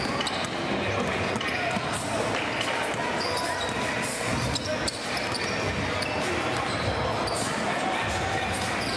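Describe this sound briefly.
Basketballs bouncing on a hardwood gym floor, with many short impacts over the chatter of players' voices in a large gymnasium.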